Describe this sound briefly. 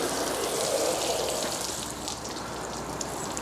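Water spraying from a garden-hose spray gun and spattering onto a caravan's fibreglass front panel, a steady hiss of spray as cleaning cream is rinsed off.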